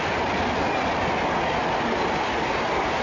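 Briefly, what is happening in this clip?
Two horn blasts from a WAP-5 electric locomotive.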